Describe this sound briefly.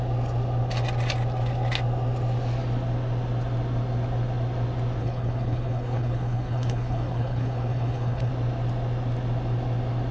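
A steady low machine hum at an even level, with a few light clicks scattered through it.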